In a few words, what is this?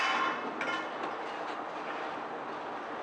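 clang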